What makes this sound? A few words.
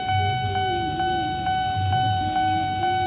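crossing bell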